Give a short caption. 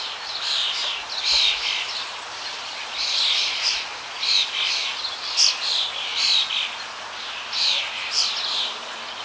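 Babblers calling.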